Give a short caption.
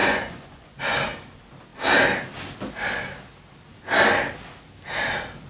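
A man breathing hard and rhythmically through a set of dumbbell rows.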